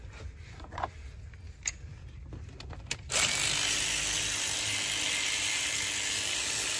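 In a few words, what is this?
power tool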